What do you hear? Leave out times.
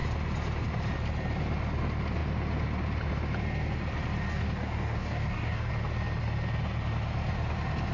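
Cessna 172's piston engine and propeller running steadily at low taxi power, heard from inside the cabin as a deep drone.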